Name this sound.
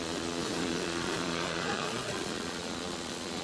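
steamer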